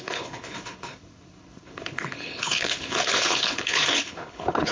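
Foil food pouches crinkling as they are handled and set down on a table, faint at first and louder in the second half.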